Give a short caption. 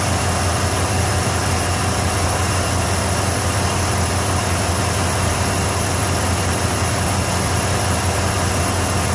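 2002 Dodge Ram 1500 pickup's gasoline engine idling steadily with the hood open, a constant low hum without revving.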